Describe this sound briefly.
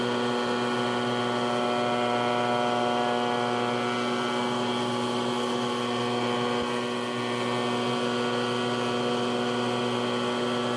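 Shop Fox molder running steadily, its cutterhead milling a full-round profile into a curved wooden blank that is fed through by hand. The sound is a constant pitched machine drone over a broad hiss.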